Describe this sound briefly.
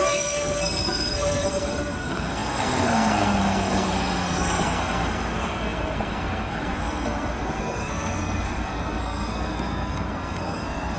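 MBTA Red Line subway cars' wheels squealing against the rails as the train moves slowly over curved yard track.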